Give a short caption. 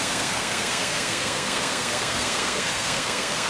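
A swollen river rushing over rapids, a steady, even wash of water.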